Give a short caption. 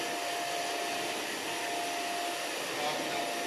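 Gas burners of a commercial double-burner Chinese wok range firing, a steady rushing noise with a constant thin whine over it.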